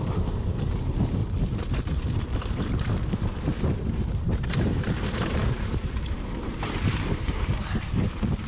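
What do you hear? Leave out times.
Mountain bike rolling fast down a dirt trail: wind buffets the action-camera microphone over a constant rumble of tyres on packed dirt, with frequent clicks and rattles from the bike.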